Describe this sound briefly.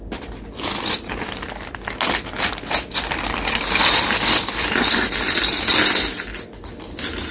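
Clear plastic bag crinkling as grey plastic model-kit sprues are tipped out of it, with the hard plastic parts clattering onto a cutting mat.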